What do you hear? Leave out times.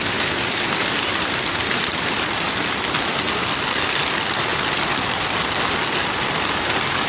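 Wingbeats of a large flock of racing pigeons released together from a transport truck.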